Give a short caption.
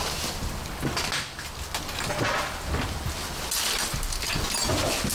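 Irregular footsteps with scattered knocks, bumps and clatter as people walk into a building through a doorway.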